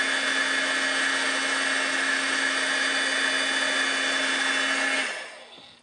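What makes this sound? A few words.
heat gun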